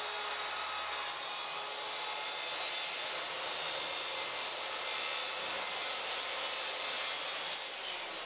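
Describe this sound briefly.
Jemar 165 mm plunge track saw running with a steady high whine as it cuts along its guide rail through a green HMR (moisture-resistant MDF) board, with a dust extractor drawing through its hose.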